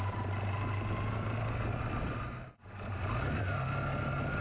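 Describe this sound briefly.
Small 10-horsepower motorcycle engine running under a heavy load of water on a rough dirt track, its revs rising and falling.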